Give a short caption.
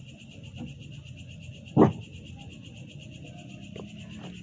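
Night insects trilling steadily in a high, pulsing drone.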